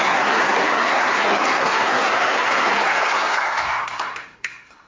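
Snooker crowd applauding a shot. The applause thins out about four seconds in and ends with a few scattered claps.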